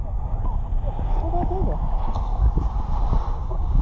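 Muffled underwater sound from a submerged camera: a dense, steady low rumble of water against the housing with scattered clicks and crackles, and all the high sounds cut off. A few faint wavering tones sound through it.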